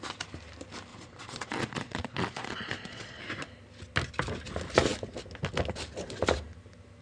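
Nylon softbox fabric rustling and crinkling, with irregular small clicks and knocks as a support rod is worked into the softbox's mount ring. The sound cuts off abruptly near the end.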